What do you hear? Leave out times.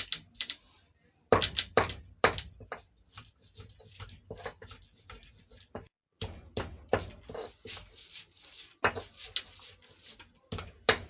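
Irregular knocks and clatters of kitchen work, some of them sharp.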